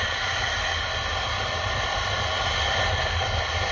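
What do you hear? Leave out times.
KTM 390 Adventure X's single-cylinder engine running under load as the motorcycle pulls away and picks up speed.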